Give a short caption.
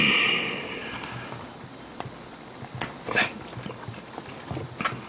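Small plastic model-kit frame parts being handled and clicked together, with scattered short clicks and ticks.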